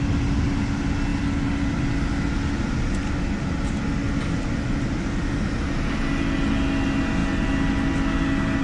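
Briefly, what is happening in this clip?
A vehicle running steadily past.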